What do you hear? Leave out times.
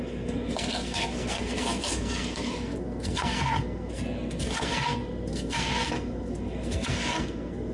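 Chef's knife slicing and dicing a bell pepper on a plastic cutting board.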